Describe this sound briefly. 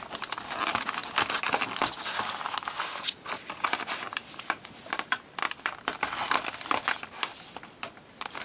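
A toy's retail blister pack being opened by hand: the clear plastic blister crinkling and cracking and the cardboard backing card tearing, in a busy run of sharp crackles, clicks and scraping.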